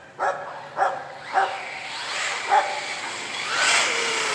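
A dog barking several times. In the last second or so, the RC truggy's electric motor whines as the car speeds past, its pitch falling.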